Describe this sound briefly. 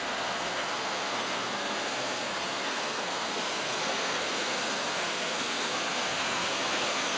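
Rushing current of the Gave d'Oloron tumbling through rapids beneath the bridge.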